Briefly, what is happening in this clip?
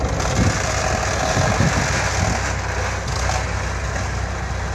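MTZ-82 tractor's four-cylinder diesel engine running under load in deep mud, its level swelling and easing.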